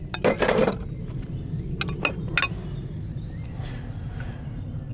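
Forks and spoons clinking and scraping against plates as food is served out: a short clatter about half a second in, then a few sharp clinks around two to two and a half seconds in.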